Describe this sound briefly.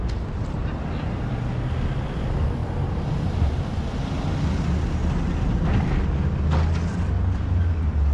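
Traffic on a busy city street: a steady din of vehicles running past.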